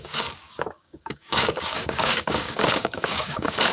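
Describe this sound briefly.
Hand-pushed wooden shallot slicer, its wooden pusher block slid rapidly back and forth across the blade in its wooden frame, shallots being sliced.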